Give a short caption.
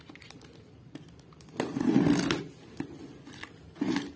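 Packing tape being torn and peeled off a taped cardboard box and the cardboard flaps pulled open. It comes in irregular bursts of tearing, several of them loud, with rustling and scraping of cardboard in between.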